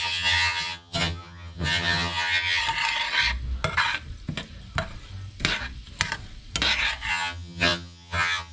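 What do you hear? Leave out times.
Spatula scraping and tapping against a stainless steel frying pan as annatto seeds are stirred in hot oil to colour it: a long run of short clicks and scrapes.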